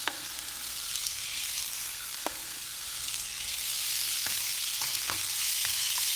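Diced tomatoes with onion, garlic and ginger sizzling in oil in a frying pan while a wooden spoon stirs them, with a few sharp knocks of the spoon against the pan. The sizzle grows louder about halfway through.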